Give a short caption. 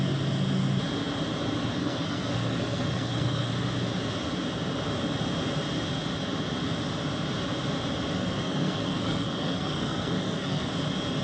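Boeing 777 airliner's turbine whine.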